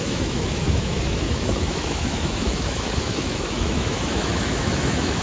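Waterfall rushing steadily as heavy water pours over a rock ledge into a pool.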